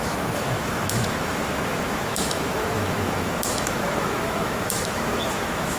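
Electric fence energiser pulses: sharp, faint ticks about every second and a quarter over a steady background hiss.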